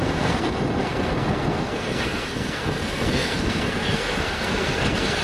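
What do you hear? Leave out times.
Norfolk Southern freight train passing.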